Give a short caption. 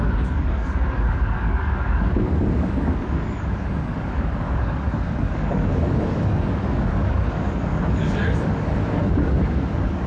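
Field-recording soundscape: a continuous deep rumble with a steady higher hum that comes and goes in stretches, and a few faint ticks.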